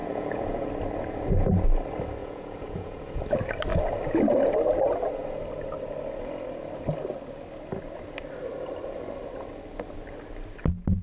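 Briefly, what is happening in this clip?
Muffled underwater sound through a GoPro's waterproof housing: a steady low hum under murky water noise.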